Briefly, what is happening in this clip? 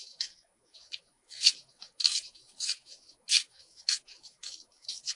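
A book page being torn by hand in many short, irregular rips, a narrow strip pulled off a little at a time.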